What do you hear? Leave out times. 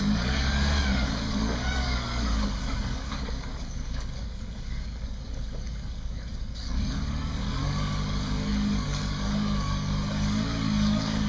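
Suzuki Samurai's engine working at low revs as the truck crawls through deep mud, its pitch rising and falling with the throttle.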